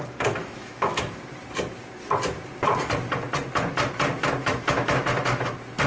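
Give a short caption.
Kitchen knife chopping fresh basil leaves on a wooden cutting board.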